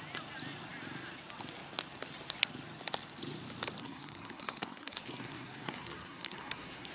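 Indistinct voices of people on the ice, too faint to make out, with many scattered sharp clicks.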